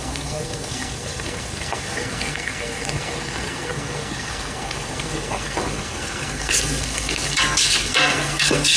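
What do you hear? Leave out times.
A steel spatula stirs and scrapes against the inside of a 15-litre steel cook pot while onions fried golden brown, with mint and coriander leaves, sizzle in oil.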